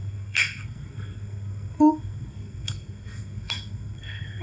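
Three sharp finger snaps: one about half a second in, the loudest, then two close together near three and four seconds. Between them are short, wavering voice sounds, one about two seconds in and a longer one near the end, over a steady low hum.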